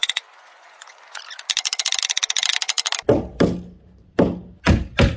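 Heavy hammer blows on the log wall of a log cabin, driving the logs down into place: five hard, ringing thuds in the second half. They come after a couple of seconds of fast, high clicking rattle.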